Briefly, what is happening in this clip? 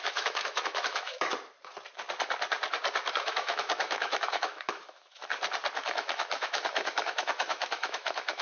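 Rapid, evenly spaced clicking in three long runs with short breaks between them.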